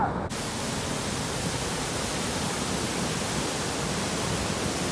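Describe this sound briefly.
Large waterfall crashing nearby, a steady loud rush of water that jumps in level at a few cuts.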